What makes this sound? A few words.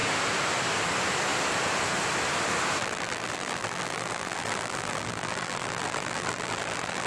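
rain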